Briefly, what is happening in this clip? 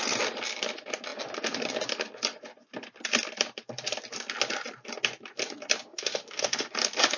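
Clear adhesive tape being pulled off the roll in crackling stretches and pressed onto a crinkling plastic snack bag to seal it shut.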